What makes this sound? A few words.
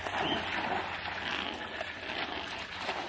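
water splashing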